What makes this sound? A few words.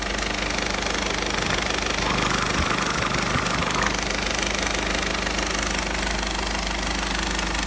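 diesel engine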